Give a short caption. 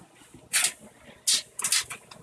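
Front-load washing machine working a load of bedding.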